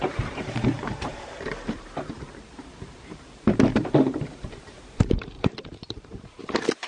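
Handling noise from a camera being moved by hand and set down on a table: rustling with scattered knocks and bumps, a sharper knock about five seconds in and a last thump near the end, after which the noise drops away.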